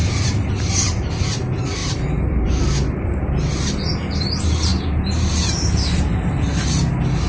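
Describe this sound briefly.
Canaries chirping throughout.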